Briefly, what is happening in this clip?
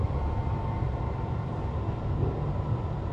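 Kawasaki Heavy Industries C151 metro car running on the line, heard from inside the carriage, which sits over a strong-sounding motor. Its GTO-VVVF traction motors whine in slow gliding tones over a steady wheel and track rumble.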